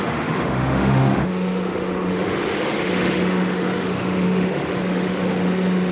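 Street traffic: a motor vehicle's engine running steadily with a low hum over general road noise. The background changes abruptly about one and a half seconds in.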